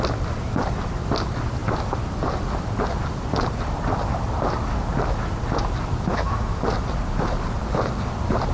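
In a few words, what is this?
footsteps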